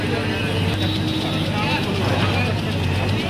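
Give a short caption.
JCB backhoe loader's diesel engine running steadily with a low hum, with voices from the crowd talking around it.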